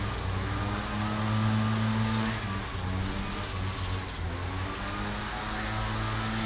桃米橋, Puli Township - Birdsong
Traffic Sound, Birdsong, Dogs barking, Next to the stream
Puli Township, 桃米巷68號, 29 April 2015